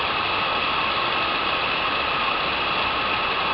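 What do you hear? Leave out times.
Waterfall and stream water rushing and splashing over rocks: one even, unbroken noise.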